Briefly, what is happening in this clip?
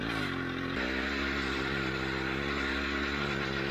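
Chainsaw engine, a small two-stroke, running as it drives an all-wheel-drive motorcycle.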